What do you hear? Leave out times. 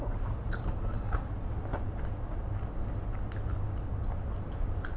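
Close-miked chewing and biting of a mouthful of rice and fish eaten by hand, with many irregular small clicks and crackles of wet mouth and food sounds. A steady low hum runs underneath.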